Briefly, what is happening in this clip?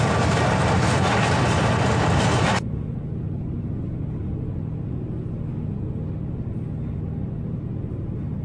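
Fendt 942 Vario tractor running under load, pulling a Krone BIG Pack 1290 large square baler that clatters and knocks as it packs hay.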